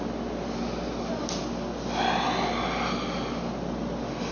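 A person breathing while holding a yoga pose: a short sharp sniff about one and a half seconds in, then a soft, longer breath out about two seconds in. A steady low hum runs underneath.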